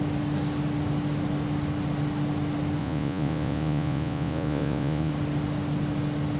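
A steady hum: one constant tone over a lower drone and an even hiss, unchanging throughout.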